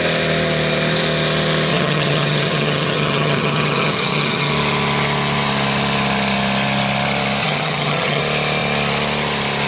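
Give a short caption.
Diesel farm tractor engine running under full load while pulling a weight-transfer sled. It holds a steady pitch.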